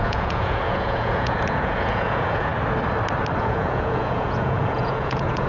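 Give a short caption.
Jet aircraft engines running at a distance: a steady rumble with a faint high whine, with a few light clicks scattered through it.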